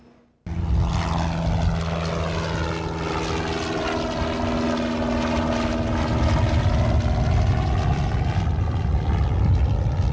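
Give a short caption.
Piston-engine propeller airplane droning steadily as it flies past, the drone sweeping down and back up in pitch.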